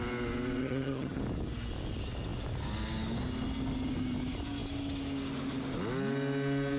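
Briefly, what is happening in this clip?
Pit bike's small single-cylinder engine heard onboard at full lap pace, revving up hard out of each corner and dropping off into the next, over and over, over a steady rush of wind noise.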